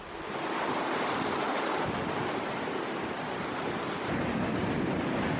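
Sea surf washing over a rocky shore ledge, with wind buffeting the microphone.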